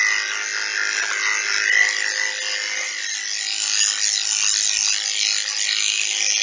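Electric dog grooming clippers running with a steady buzz as they shear through a dog's curly, unbrushed coat along its side and leg.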